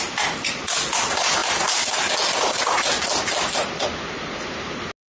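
A small audience applauding, with many separate hand claps for about four and a half seconds before they die away. The sound then cuts off suddenly.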